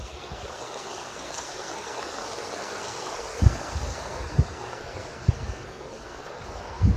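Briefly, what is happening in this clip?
Hurricane wind and rain: a steady rushing noise.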